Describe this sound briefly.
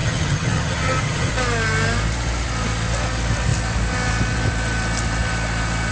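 Compact utility tractor's engine running steadily as it drives slowly along, a low even hum.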